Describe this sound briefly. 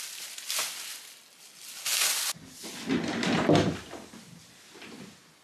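Paper shopping bag and its contents rustling and crinkling as they are handled, in several short spells.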